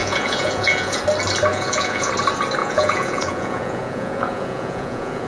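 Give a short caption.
Moonshine distillate falling in a thin, fast stream from the still's output tube into a glass bottle, trickling and plinking into the pooled liquid.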